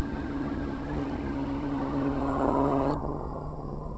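Motorcycle engine, a Yamaha YZF-R6 inline-four, running steadily at cruising speed under wind rush, heard on the move. The sound grows a little louder, then cuts off about three seconds in.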